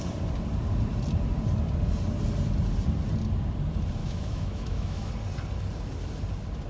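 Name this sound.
car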